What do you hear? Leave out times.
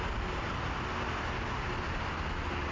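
City road traffic: cars passing on a multi-lane street, their tyre and engine noise swelling and fading, over a steady low rumble.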